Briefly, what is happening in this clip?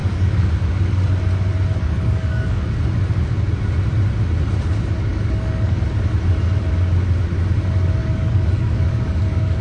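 Cabin noise of a Boeing 787-8 Dreamliner during takeoff: a loud, steady, deep rumble of the engines and airflow, with a faint thin whine that fades in and out.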